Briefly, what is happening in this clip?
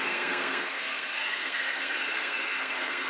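Double-stack container train's well cars rolling past: a steady rumble and hiss of steel wheels on rail, with faint high steady tones on top.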